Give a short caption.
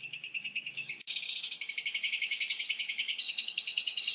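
Lovebird singing its ngekek: a long, high-pitched chattering trill of rapid repeated notes that runs on almost without a break, changing pitch or pausing only briefly a few times.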